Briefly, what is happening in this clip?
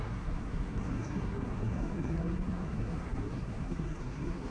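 Outdoor background sound: a steady low rumble, with a few faint, short high chirps of small birds now and then.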